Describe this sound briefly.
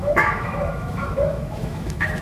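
A dog playing with another dog, giving several short pitched yips and barks.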